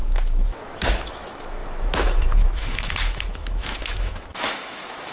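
Hatchet chopping at a dead branch: sharp blows about a second apart, followed by quicker, lighter cracks, over a low rumble.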